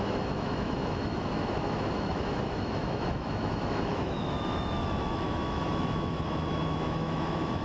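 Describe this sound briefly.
Onboard sound of an FMS 1450mm P-51 Mustang foam RC warbird in flight: its electric brushless motor and propeller whine over a heavy rush of air on the microphone.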